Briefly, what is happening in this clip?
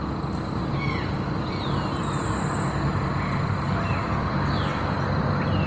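Outdoor insect chorus.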